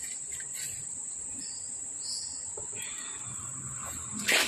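Crickets chirring in a steady high-pitched drone, with a short loud rustle near the end.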